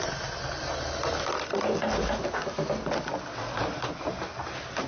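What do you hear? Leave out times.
Old hand-made wooden door latch and sliding wooden bolt being worked by hand.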